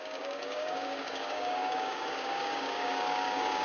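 1953 Bolex M8 8mm film projector running after a service, its motor whine dipping briefly and then rising in pitch as the speed control is turned up, then holding a steady speed. It is running properly.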